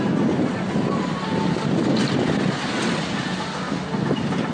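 Road traffic: cars and trucks passing, a continuous noise that swells about two seconds in.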